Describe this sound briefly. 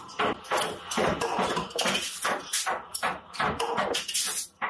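Wooden mallet knocking thin ribbed tinplate strips around an iron former to bend them into paint-brush ferrules, with metallic clinks as the formed pieces are tossed onto a pile.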